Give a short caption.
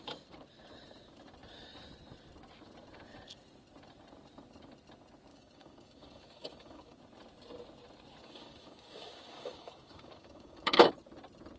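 Handling noise of a landing net and fishing tackle with a zander in it.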